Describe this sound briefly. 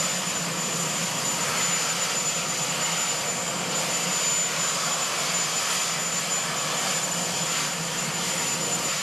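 Marine One VH-3D Sea King helicopter's turbines running steadily on the ground: a constant rushing noise with a steady high-pitched whine over it.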